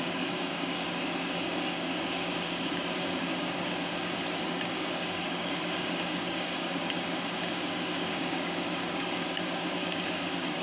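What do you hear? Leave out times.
Steady kitchen hum with a few light knocks of a wooden spatula against a stainless steel pan while a seafood boil is stirred.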